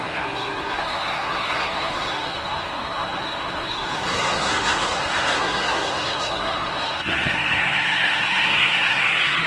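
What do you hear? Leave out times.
Jet airliner engines.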